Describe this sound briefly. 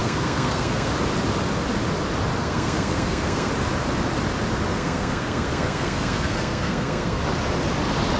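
Ocean surf breaking and washing up the beach, a steady rush that swells several times as waves come in, with wind buffeting the microphone.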